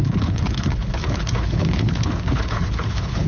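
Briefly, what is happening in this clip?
Heavy rain hitting the roof and windshield of a Peugeot 408, heard from inside the cabin while driving. A strong, uneven low rumble runs underneath.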